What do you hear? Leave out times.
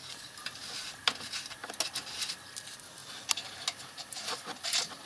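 Small metal nuts being run down by hand onto the cylinder-head studs of a 161QMK scooter engine: faint, scattered metallic clicks and light scraping.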